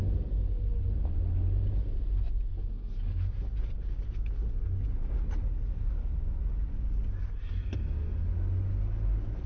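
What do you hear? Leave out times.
Off-road 4x4's engine running at low speed, a steady low rumble, picked up by a camera mounted on the hood.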